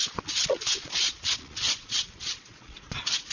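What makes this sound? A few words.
raking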